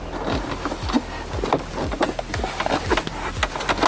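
Plastic dashboard trim and the screen mounting bracket being handled and pressed into place: a run of light clicks and knocks, with two sharper knocks about one and a half and three and a half seconds in.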